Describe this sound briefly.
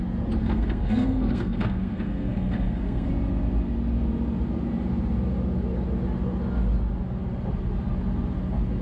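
Hidromek excavator's diesel engine running steadily under work, heard from inside the operator's cab, with scattered sharp clicks and knocks.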